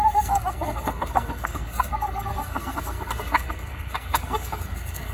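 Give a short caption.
A small flock of chickens clucking as they peck at scattered seed.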